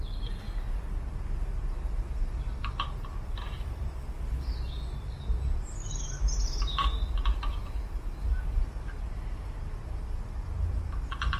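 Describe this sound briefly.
Sporadic small plastic clicks and taps as a plastic straw is dipped into a car's coolant expansion tank and knocks against the neck of a plastic bottle while coolant is transferred, over a steady low background rumble.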